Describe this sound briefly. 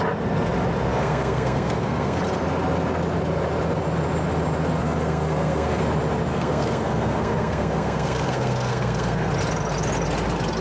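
Heavy fire rescue truck's engine running as it drives, with steady road and wind noise.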